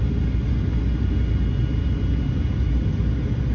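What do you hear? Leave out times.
Steady low rumble of engine and airflow noise heard inside the cabin of a Boeing 737-900ER on its approach, from a window seat beside the CFM56-7B engine, with a faint steady tone.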